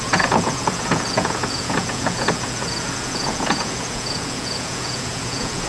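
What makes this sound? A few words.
screwdriver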